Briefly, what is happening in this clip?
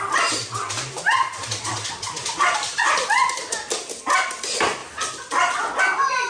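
Several dogs barking and yipping in excited play, in short bursts throughout, mixed with people's voices.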